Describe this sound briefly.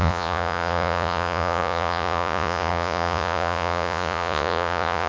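Diesel engine of a large four-wheel-drive tractor pulling a tillage implement across a field, heard from a distance as a steady low drone.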